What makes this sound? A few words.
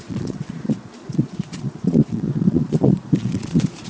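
dog splash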